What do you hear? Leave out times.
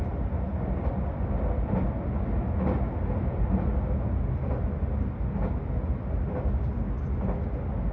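Keisei Morning Liner limited express train running at speed, heard from inside the passenger car: a steady, even rumble of running noise, heaviest in the low end.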